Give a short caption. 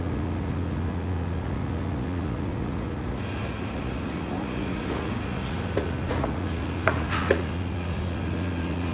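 Wooden chess pieces set down on a wooden board and a chess clock being pressed during a blitz game: about ten short, sharp knocks and taps at irregular intervals.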